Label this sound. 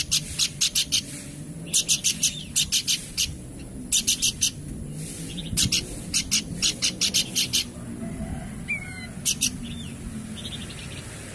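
babbler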